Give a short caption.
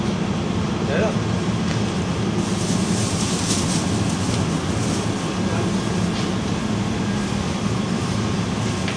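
Steady low hum of open refrigerated supermarket display cases, with a constant background noise of fans and machinery.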